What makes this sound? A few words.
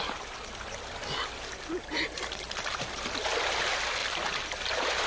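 water splashing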